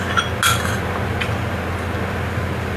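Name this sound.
spoon and bowl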